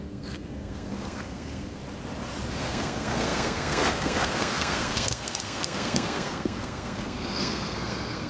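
Steady rushing noise, like wind or surf, that swells through the middle and eases off again, with a few sharp clicks about four and a half to five and a half seconds in.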